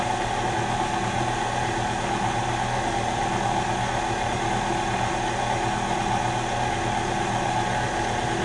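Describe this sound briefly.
KitchenAid stand mixer running steadily, its flex-edge beater turning through thick brownie batter as the flour is mixed in.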